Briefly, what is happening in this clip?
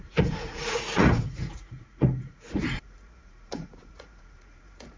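A small hammer tapping quickly and repeatedly at metal nails in an old hardwood chest board, in long runs of sharp strikes, after a stretch of scattered knocks and handling of the wood.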